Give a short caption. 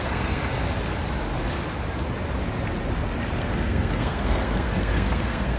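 Diesel engines of Hino trucks running as they drive off a car ferry and past, over steady wind noise on the microphone.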